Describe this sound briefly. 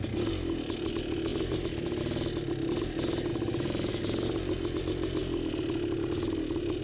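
Dirt bike engine running loud and steady under throttle, with small rises and falls in pitch, heard from the rider's helmet camera while riding a rough trail.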